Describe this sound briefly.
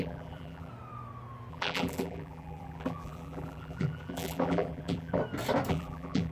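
Socket ratchet wrench clicking in quick runs of strokes on a spindle-housing nut that binds on rough threads.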